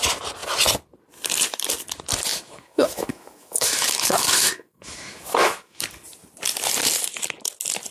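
Plastic packaging rustling and crinkling in short irregular bursts as board game components are unpacked: bags of wooden pieces and the wrapping of a card deck. One sharp, loud crackle comes a little past the middle.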